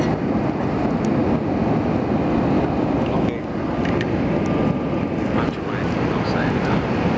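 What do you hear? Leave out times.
Jet airliner cabin noise during the climb after takeoff: the engines and rushing air make a loud, steady roar inside the cabin.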